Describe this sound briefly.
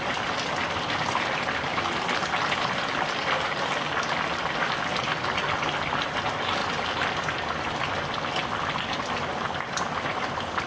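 Pot of jackfruit curry in coconut milk boiling, a steady bubbling, while coconut milk is squeezed in from a packet and stirred through with a wooden spatula.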